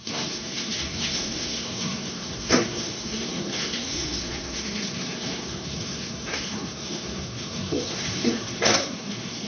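Dishes and cutlery clinking now and then over a steady hiss, with a sharp clink about two and a half seconds in and a louder one about eight and a half seconds in.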